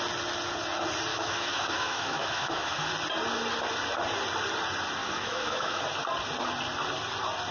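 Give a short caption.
Tomato puree and onion masala sizzling in a nonstick frying pan while a spatula stirs it, with scattered clicks and scrapes of the spatula against the pan. The tomatoes are being sautéed until cooked through.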